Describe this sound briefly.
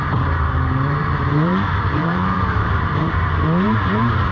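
2001 Polaris RMK 700 snowmobile's two-stroke twin engine, which has no power valves, running at steady high revs as the sled is ridden.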